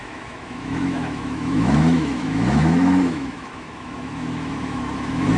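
Jeep Wrangler engine revving in three bursts while crawling over rocks: each rev rises and falls in pitch, and the last one, near the end, is held longer.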